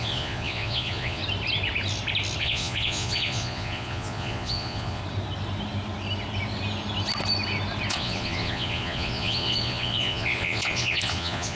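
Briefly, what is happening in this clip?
Small songbirds chirping and singing in a steady stream of short phrases, over a steady low hum, with a few sharp clicks.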